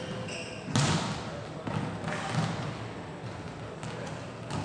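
Volleyballs being struck by hands and bouncing on a sports-hall floor: sharp smacks that echo around the hall, the loudest about a second in, with a few more later. Players' voices call out between the hits.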